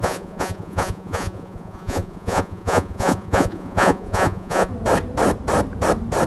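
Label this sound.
airbrush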